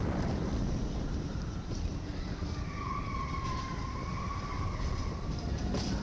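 Test Track ride vehicle running along its track with a loud, steady rumble, joined about three seconds in by a wavering high tone lasting about two seconds.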